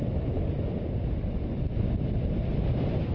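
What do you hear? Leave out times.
Wind rushing over the microphone in paragliding flight.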